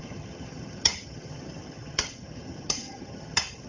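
Meat cleaver chopping into a cow's head on a wooden block: four sharp strikes at uneven intervals.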